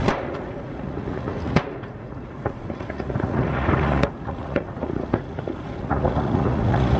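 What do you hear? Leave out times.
Aerial firework shells bursting, about fifteen sharp bangs at uneven intervals, some coming in quick clusters.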